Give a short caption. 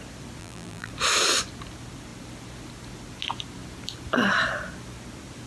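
A woman's allergy sneezes.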